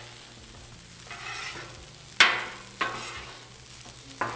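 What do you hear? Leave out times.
Two metal spatulas scraping and turning fried rice on a hot steel Blackstone flat-top griddle, over a steady sizzle.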